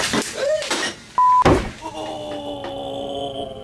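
A man's startled cry as a charged capacitor he is holding shocks him. A short 1 kHz censor bleep comes about one and a half seconds in, with a sharp thump right after it, then a steady humming tone to the end.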